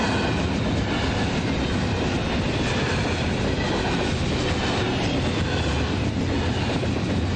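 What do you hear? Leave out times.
Double-stack intermodal container well cars of a freight train rolling past at speed: a loud, steady rumble of steel wheels on the rails.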